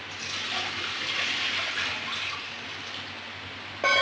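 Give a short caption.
Metal ladle in a large aluminium kadai of liquid kadhi, knocking against the pot with a few ringing clanks.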